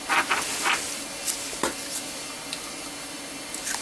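Small handling sounds on a tabletop: a few soft rustles in the first second, then one short sharp click a little under two seconds in, over quiet room tone.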